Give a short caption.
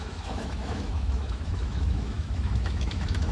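Hand milking a cow: squirts of milk from the teats hitting the milk in a partly filled steel bucket, coming in repeated short spurts, over a steady low rumble.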